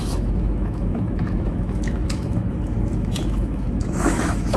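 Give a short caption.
Close-up eating sounds: wet chewing and small mouth clicks.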